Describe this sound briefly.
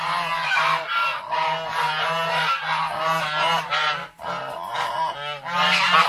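A flock of domestic geese honking over and over, many calls overlapping.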